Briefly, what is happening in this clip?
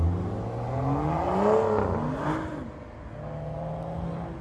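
Sports car engines revving and accelerating hard, with the engine pitch climbing through the revs and dropping away as the cars pass. Each run peaks briefly.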